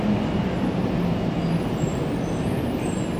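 Airport people-mover tram pulling into the station behind platform screen doors, with a steady running rumble and a whine that slowly falls in pitch as it slows.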